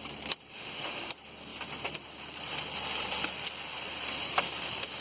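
Heavy storm rain and wind beating on a car, heard from inside the cabin: a steady hiss with scattered sharp ticks of drops striking the windshield.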